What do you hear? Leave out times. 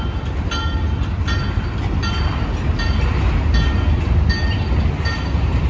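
Train of tank cars rolling slowly by while a low diesel locomotive rumble grows steadily louder as the Alco RS27 draws near.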